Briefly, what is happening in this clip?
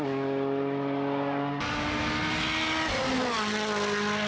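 Rally car engines at high revs through corners, running at a high held pitch with sudden steps in pitch at gear changes, one car after another.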